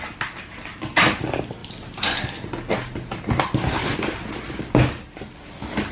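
Shoe boxes and packaging being handled: a string of rustles and knocks, with one sharp knock about five seconds in.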